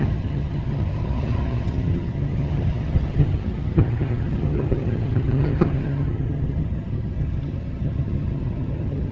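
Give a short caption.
Wind buffeting the microphone over an engine running steadily.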